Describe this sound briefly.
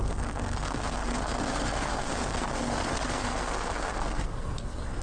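A car tyre rolls slowly over a series of objects on asphalt and crushes them one after another, with the car's engine running low.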